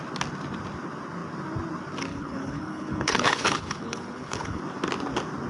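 Clear plastic packaging crinkling and clicking as it is handled, with a louder burst of crackling about three seconds in.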